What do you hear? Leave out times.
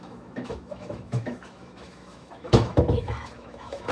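Knocks and clatter of kitchen things being handled and set down on a counter.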